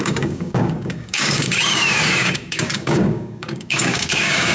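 Milwaukee M18 Fuel cordless impact wrench run in two bursts, driving the bolts of a bearing separator clamped behind a differential pinion bearing. The second burst holds a steady high whine. There are a few knocks of metal handling in the first second.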